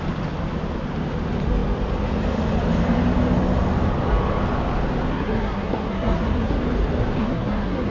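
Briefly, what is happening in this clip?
Motor traffic: a vehicle engine running with a low, slightly wavering hum over steady road noise.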